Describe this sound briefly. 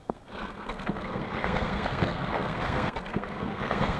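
Water cascading over a curved weir and splashing straight onto an action camera pushed into the falling water.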